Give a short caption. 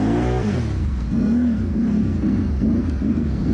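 ATV and side-by-side engines revving in a mud bog. Their pitch climbs and falls again and again over a steady low engine note.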